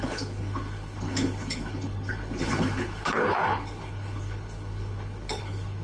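Kitchen dishes and utensils clinking and being handled, with one louder noisy sound of about half a second about three seconds in, over a steady low hum.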